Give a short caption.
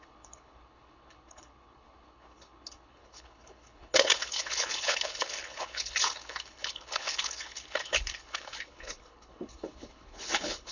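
Trading-card packaging crinkling and tearing as a box and its packs are opened by hand. It comes in two spells.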